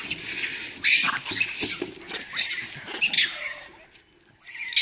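Newly trapped monkeys in a wire-mesh cage trap giving several shrill screeches over about four seconds, then a short lull and one more screech near the end.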